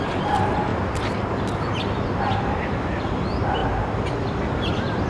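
Outdoor ambience: a steady background hiss with short bird calls and chirps scattered through it, and a few light clicks.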